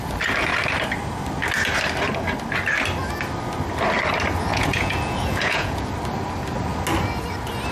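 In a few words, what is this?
mussel shells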